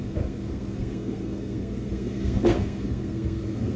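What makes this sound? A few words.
hum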